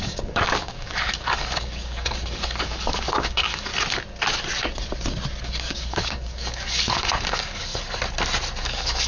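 K-pop album inclusions being handled: paper and packaging rustling and crinkling, with scattered taps and clicks and one sharper click about three and a half seconds in.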